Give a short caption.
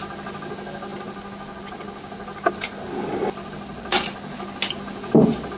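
Scattered small clicks and taps of a Nokia 6300 phone's parts being handled as the phone is taken apart and its protective cover is pried off.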